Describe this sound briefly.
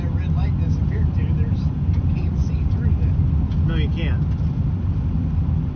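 Steady low rumble of a car running, heard from inside its cabin, with faint voices murmuring at times.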